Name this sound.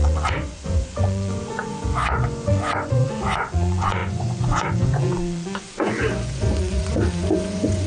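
frying pan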